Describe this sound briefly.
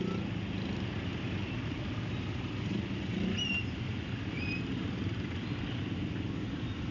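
Many motorcycle engines idling and creeping along together in a dense traffic jam, a steady low engine rumble.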